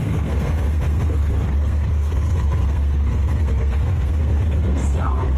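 Sydney Metro train running, heard inside the carriage as a loud, steady low rumble with an even rushing noise above it.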